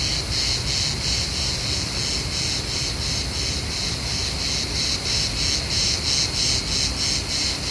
Mnt Gilloux, Marseille, France - Marseille - Petit matin au Roucas-Blanc
Marseille
Petit matin au Roucas blanc - ambiance estivale